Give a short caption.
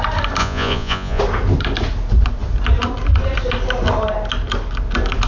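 Typing on a computer keyboard: quick runs of keystrokes in several bursts with short pauses between.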